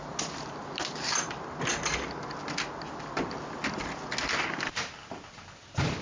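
Footsteps and scattered clicks and knocks along a garden path, then a house front door being opened. A single dull thump comes about six seconds in.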